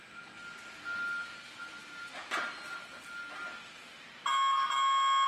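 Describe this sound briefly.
Electric order picker at work: a high hiss as the hydraulic platform lowers.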